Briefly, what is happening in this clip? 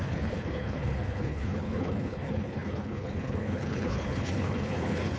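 Scania DC09 five-cylinder inline diesel of a Scania K250 UB city bus running, heard from inside the bus, a steady low engine note with cabin and road noise.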